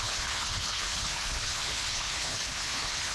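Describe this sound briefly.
Raw sirloin steaks sizzling on a hot Blackstone steel flat-top griddle, a steady hiss.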